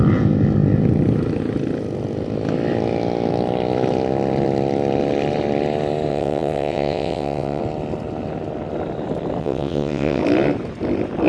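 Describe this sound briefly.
M2R 140 pit bike's single-cylinder four-stroke engine being ridden, its pitch rising and falling with the throttle.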